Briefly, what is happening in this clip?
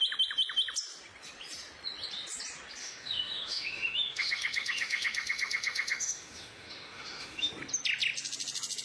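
Birds singing and chirping loudly.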